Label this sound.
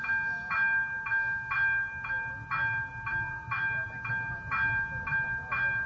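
crossing bell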